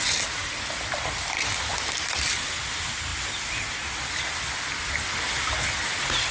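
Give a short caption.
Hooked fish splashing at the water's surface as it is hand-lined to the bank.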